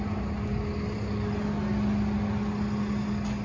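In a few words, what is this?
engine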